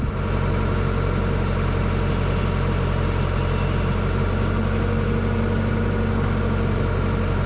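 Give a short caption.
Red wheeled excavator's diesel engine running steadily, heard from the operator's cab, while its boom and bucket dig a pit in soil. The engine note shifts a little a few times as the hydraulics take load.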